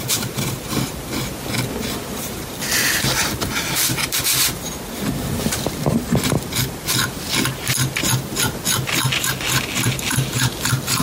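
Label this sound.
palette knife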